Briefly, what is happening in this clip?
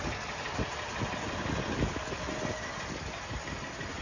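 Low rumble of a vehicle engine idling, with wind buffeting the microphone in irregular gusts.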